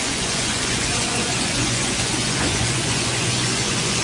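A steady, even hiss with no distinct events, starting abruptly at a cut in the recording.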